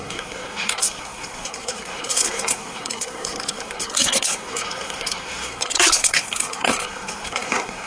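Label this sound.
clock parts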